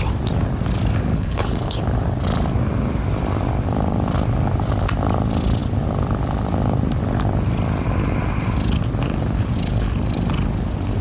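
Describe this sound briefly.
Two five-month-old kittens purring, a faint, steady purr close to the microphone, with a few brief clicks.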